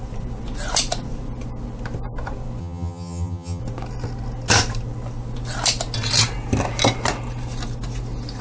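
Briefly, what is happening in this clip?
Spring-loaded desoldering pump snapping as it sucks solder from a through-hole LED's joints on a circuit board, with scattered clicks and knocks of tools and the board being handled.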